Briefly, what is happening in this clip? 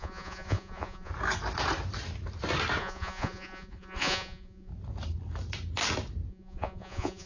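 Rustling, crinkling and small clicks of cardboard and paper packaging being handled, as die-cut toy pieces are worked out of a printed cardboard sheet.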